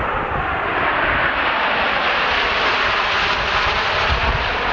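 A formation of Snowbirds CT-114 Tutor jets flying past, their jet engines a loud, steady rushing roar.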